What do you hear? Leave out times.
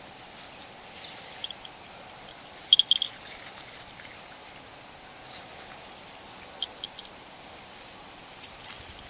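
Cat chewing green foxtail grass: faint crunching and small clicks.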